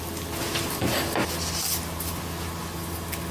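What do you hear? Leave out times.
Kitchen food-prep sounds: scattered clicks and knocks of utensils.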